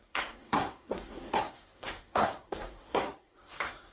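A footbag kicked over and over with the inside of the foot, alternating right and left, along with the footfalls of shoes on a wooden floor. Together they make a quick run of sharp thuds, about two to three a second.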